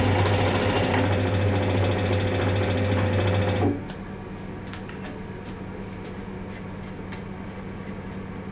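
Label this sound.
power tool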